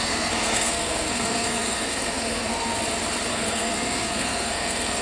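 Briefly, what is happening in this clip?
Log band sawmill running steadily with its blade cutting a sonokeling (Indonesian rosewood) log: a constant mechanical whir with a hiss over it.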